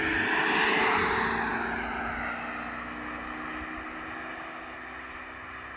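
Cars passing close by on a country road, engine note and tyre noise swelling about half a second in, then fading steadily as they drive away.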